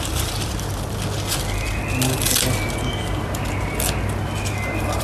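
Scissors snipping lettuce stems: one sharp snip about halfway through and a lighter one a second or so later, among faint clicks of leaves being handled.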